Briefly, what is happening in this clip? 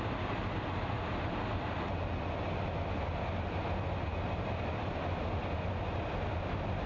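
Steady in-flight noise inside a KC-135 Stratotanker: a constant low hum under rushing air, with no change in level.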